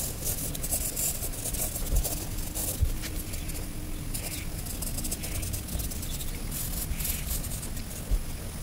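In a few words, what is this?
pencil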